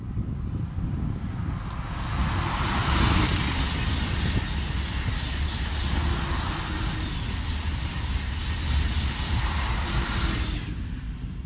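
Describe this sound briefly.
TGV high-speed train passing at speed.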